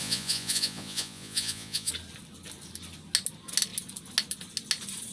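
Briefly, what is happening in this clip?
Small metal parts of a carburetor being handled and worked by hand: irregular light metallic clicks and rattles throughout.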